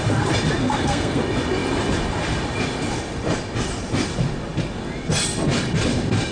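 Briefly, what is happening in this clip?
Passenger train wheels clattering over rail joints and points, as another train runs past on the next track.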